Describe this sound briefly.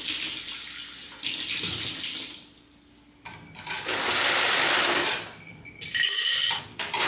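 Running water, turned on and off in about six separate bursts of hissing flow.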